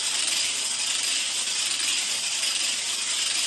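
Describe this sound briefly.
Segmented exercise hula hoop spinning around the waist, its plastic links and tethered weight ball clicking and rattling steadily without a break.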